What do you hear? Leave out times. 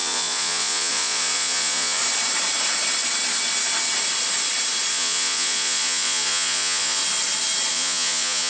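Cordless drill with a hole saw cutting a drain hole through a shower pan. Four short bursts of the drill.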